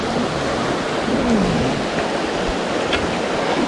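Shallow mountain stream running over rocks: a steady rush of water.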